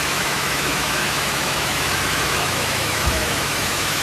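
Steady, even hiss of background noise with a faint low hum, and a single dull low thump about three seconds in.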